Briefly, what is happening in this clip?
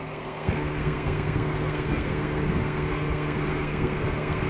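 Mercury FourStroke outboard motor running at planing speed, a steady engine note over the rush of the wake and wind on the microphone.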